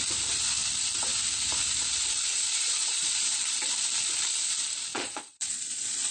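Soaked samak rice (barnyard millet) sizzling as it is dry-roasted in ghee in a nonstick pan, with a spatula scraping and stirring through it. The sound cuts out for a moment about five seconds in.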